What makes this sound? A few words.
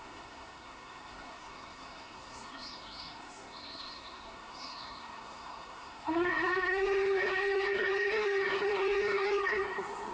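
steam whistle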